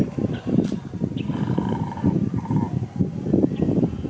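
A dog growling in a low, rough rumble, with a thin higher tone in the middle of it.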